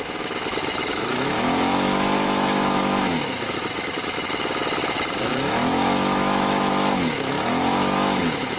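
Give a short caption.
NGH GF60i2 60 cc inline twin-cylinder four-stroke gasoline model-aircraft engine running on a test stand with a two-blade propeller.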